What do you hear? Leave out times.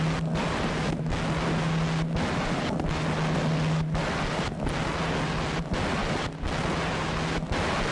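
Experimental turntable noise played through a DJ mixer.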